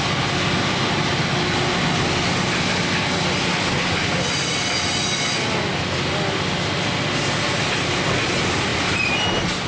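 Steam engines of the sternwheeler Natchez running in the engine room: a loud, steady mechanical din without a break.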